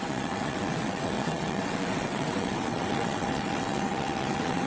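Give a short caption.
ERNST PLUTON plate deburring machine running, a loud, steady mechanical noise with a constant hum.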